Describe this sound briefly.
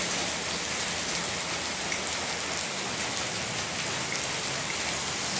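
Heavy rain pouring onto a wet road and brick paving, a steady hiss without a break.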